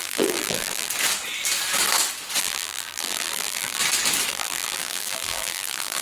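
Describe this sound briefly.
Clear plastic wrapping crinkling and crackling as it is slit with a utility knife and pulled off a flat board panel, with many irregular sharp clicks.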